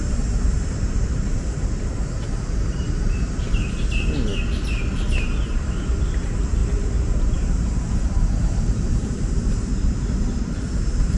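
Steady outdoor background rumble and hiss, with a small bird giving a quick run of high chirps between about three and five and a half seconds in.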